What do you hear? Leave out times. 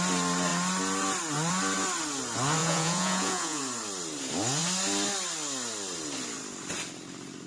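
Chainsaw revving up and down in repeated bursts while cutting in the crown of a tall coconut palm.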